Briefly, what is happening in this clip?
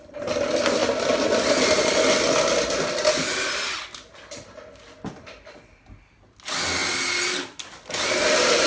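Cordless drill driving screws into wooden boards, in several runs of steady motor whine that start and stop.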